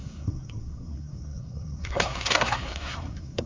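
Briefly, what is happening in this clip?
Water splashing and sloshing at the side of a kayak as a caught bass is released back into the lake.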